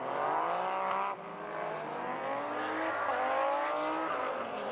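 Four-wheel-drive rallycross cars accelerating hard. Engine pitch climbs, drops sharply at a gear change about a second in, then climbs again.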